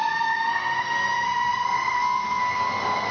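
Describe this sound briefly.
Fire engine siren on a slow wail.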